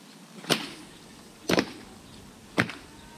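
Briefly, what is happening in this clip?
Honour guards' boots stamping on stone paving in a slow marching cadence.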